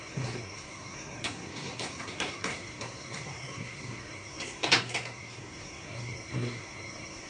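Scattered clicks and knocks of a screwdriver and hard plastic parts as a split air conditioner's indoor unit is taken apart, the loudest knock about four and a half seconds in. A steady faint high tone runs underneath.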